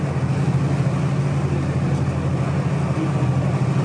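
A river cruise boat's engines running steadily under way, a loud, even low drone with rushing water and wind over it.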